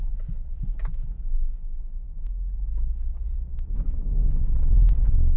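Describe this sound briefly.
Car running along a road, heard inside the cabin as a loud, steady low rumble of engine and tyres, with a few short sharp clicks scattered through it.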